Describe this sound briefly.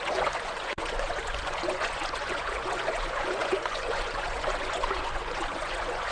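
Shallow rocky stream: water running steadily over and between boulders, with small riffles gurgling and splashing.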